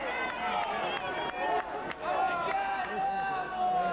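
Several voices calling and shouting over one another during a basketball game on an outdoor court, with a few short sharp knocks in the first half.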